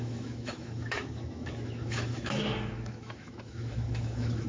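A few sharp clinks and knocks of cookware being handled, the loudest about two seconds in with a short ring after it, over a steady low hum.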